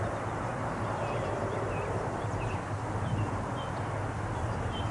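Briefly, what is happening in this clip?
Steady distant rumble of jet engines across an airfield, with small birds chirping in short calls throughout.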